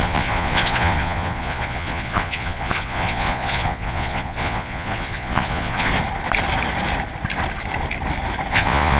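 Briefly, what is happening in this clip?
Wind rumbling on an action camera's microphone while the wearer moves over loose scree, with footsteps crunching on stones. A few sharp knocks stand out.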